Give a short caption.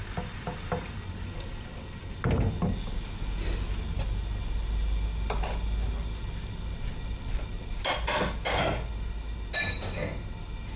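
Scattered knocks and clinks of a wooden spoon and cookware around a frying pan on a gas hob.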